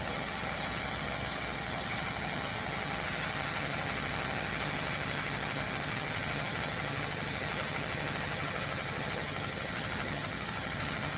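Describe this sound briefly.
Bandsaw mill running steadily, its blade sawing lengthwise through a log.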